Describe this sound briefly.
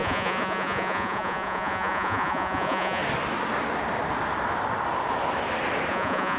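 Cars passing one after another at road speed, with steady tyre and engine noise swelling as each car goes by.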